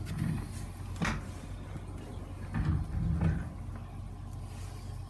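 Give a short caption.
Foam core board pieces being handled and laid down on a plastic cutting mat.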